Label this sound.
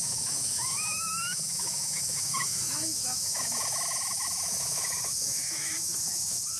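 capybara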